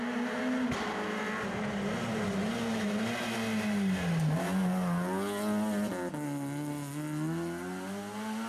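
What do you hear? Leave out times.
Rally car engines, starting with a Lancia Delta Integrale, driven hard past one after another.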